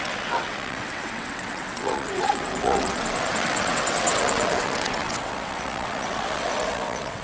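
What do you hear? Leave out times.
A dog barking.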